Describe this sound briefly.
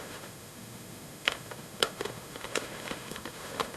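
Fingers handling the zip pocket of a glossy plastic makeup bag, making scattered crinkles and sharp clicks.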